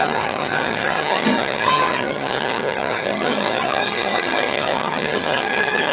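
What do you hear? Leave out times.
Crowd chatter: many people talking over one another at once, with some raised voices calling out.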